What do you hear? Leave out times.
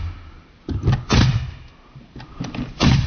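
Bostitch pneumatic coil nailer firing nails through LP SmartSide soffit panel into the wooden framing.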